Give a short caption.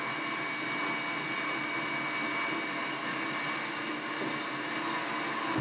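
Electric stand mixer running steadily, its whisk beating Italian meringue while it cools.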